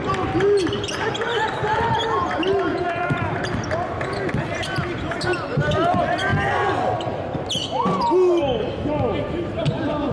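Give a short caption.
Live basketball game sound: a ball dribbling on a hardwood court under a steady mix of crowd voices and shouts.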